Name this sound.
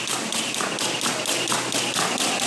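jump rope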